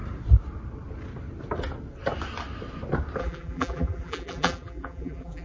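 Light clicks and knocks from a cat shifting about in a clear acrylic dome bed on a cat tower, with one louder dull thump about half a second in.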